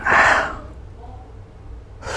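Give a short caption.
A man breathing hard in and out through his mouth while eating.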